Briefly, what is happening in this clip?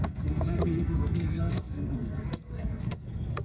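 Large fish-cutting knife chopping diamond trevally into chunks on a wooden chopping block.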